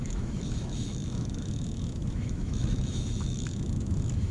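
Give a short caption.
Steady low rumble of wind on the microphone over open water, with a faint high whine coming and going in stretches as a spinning reel is wound in against a hooked smooth hound shark.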